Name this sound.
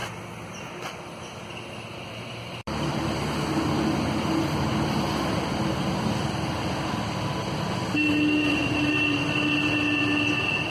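vehicle horn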